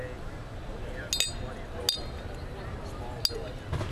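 A spoon clinking against a glass dish and a ceramic pour-over cone as ground coffee is scooped into a paper filter. There are three sharp, ringing clinks: about one and a half seconds in, at two seconds, and near the end. A steady murmur of voices runs underneath.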